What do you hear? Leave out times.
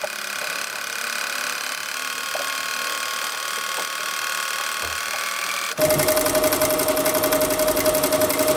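Industrial lockstitch sewing machine stitching in several short runs with pauses between, the needle's strokes fast and evenly spaced.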